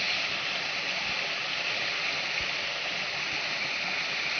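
Small woodland stream spilling over a beaver dam of logs: a steady rushing hiss of running water.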